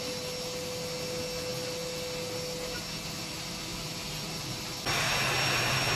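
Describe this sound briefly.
Hot-air rework gun blowing steadily on a freshly reballed and programmed chip as it is soldered back onto a TV main board.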